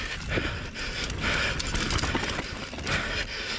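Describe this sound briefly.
Mountain bike ridden fast down a rough dirt trail, heard from a rider-mounted camera: air rushing over the microphone and tyres on dirt, broken by frequent knocks and rattles as the bike hits bumps. The rider is breathing hard.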